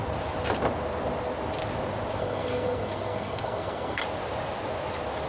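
A few light clicks and taps from the headlight retaining clips and housing being handled and swapped, the sharpest a little past the middle, over a steady low background hum.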